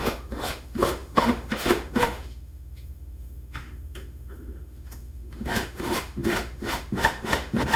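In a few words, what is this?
file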